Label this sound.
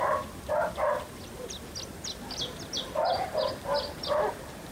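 dog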